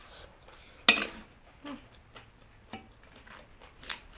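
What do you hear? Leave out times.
A person chewing and crunching mouthfuls of green papaya salad and lettuce in irregular crisp crunches.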